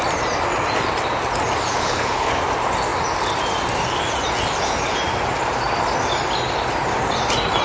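Spring woodland ambience: a steady background hiss with small birds singing, many short chirps and trills scattered through.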